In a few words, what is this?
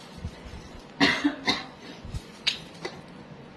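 cough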